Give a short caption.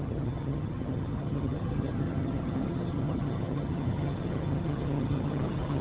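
Steady hum of kitchen machinery running throughout, with a few short sharp metal clinks as chicken kebab is pushed off a flat steel skewer into a foil tray.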